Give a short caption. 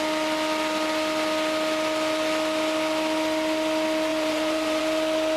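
Bedini-Cole style window motor with a magnetically levitated rotor running at a steady speed: a steady whine at one pitch over an even hiss.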